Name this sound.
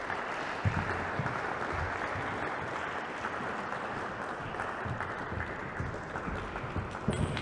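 applause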